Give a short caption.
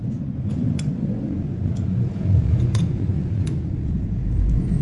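Sharp metal clicks and taps as a lathe tool bit is set in the four-way tool post and its clamping screws are tightened with a wrench.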